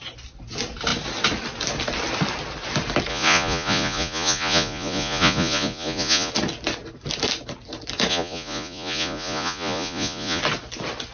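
A cardboard package being cut and torn open by hand. The packaging crinkles and rustles, with irregular scrapes and clicks and one sharper snap about three and a half seconds in.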